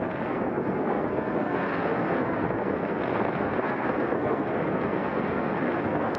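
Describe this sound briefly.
Steady wind rush on the camera microphone from the airflow of a paraglider in flight, an even noise with no breaks.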